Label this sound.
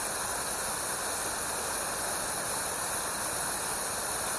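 background hiss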